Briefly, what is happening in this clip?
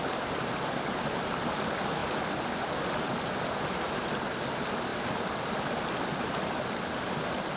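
Small shallow stream running over rocks: a steady, unchanging rush and splash of water.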